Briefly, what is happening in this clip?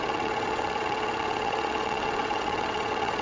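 Film projector running.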